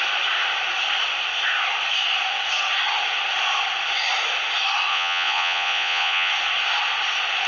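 Steady background hiss of a large hall with indistinct distant voices and a few faint brief sounds.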